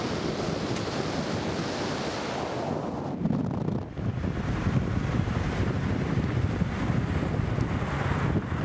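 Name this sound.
wind noise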